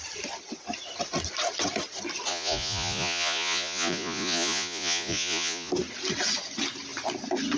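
Cardboard packing box opened by hand: the flaps scrape and fold back, and the paper leaflet and plastic wrap inside rustle. The sound comes as many irregular crackles and scrapes.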